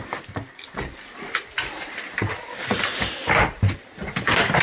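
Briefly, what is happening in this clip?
Footsteps crunching and knocking over loose rubble, plaster and broken floorboards in an uneven, irregular series.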